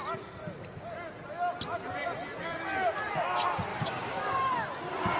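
Basketball shoes squeaking repeatedly on a hardwood court as players cut and stop, with a few knocks of the ball. Crowd noise swells in the last second.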